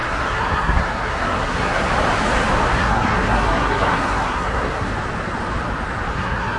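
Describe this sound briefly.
City street traffic: cars driving past in a steady hum.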